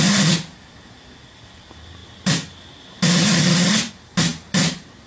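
Steam whistle on a small vertical fire-tube boiler being blown in blasts of hissing steam with a low, wavering tone: a long blast, a brief toot, another long blast, two quick toots, and a long blast starting near the end.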